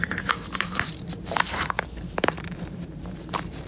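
Cellophane treat bags in an Easter basket crinkling and crackling under a hand: a scatter of short, sharp crackles, the loudest about a second in.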